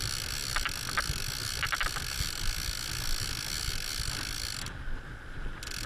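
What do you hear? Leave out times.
Fly reel clicking in irregular runs as the angler's hand turns it, winding in line, over the steady rush of river water.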